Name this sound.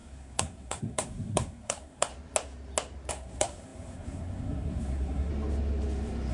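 mallet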